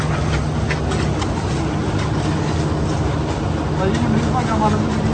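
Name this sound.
concrete mixer truck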